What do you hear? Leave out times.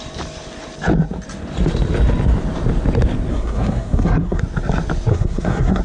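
Camera being picked up and moved by hand.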